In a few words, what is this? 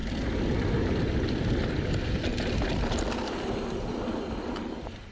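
mountain bike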